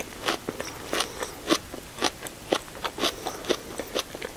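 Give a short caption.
Close-miked chewing of a mouthful of pork-belly-wrapped rice ball (nikumaki onigiri).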